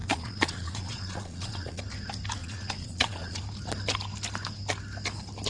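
Two stray dogs eating rice off a paper plate: faint, irregular smacking and clicking of chewing and licking, over a steady low hum.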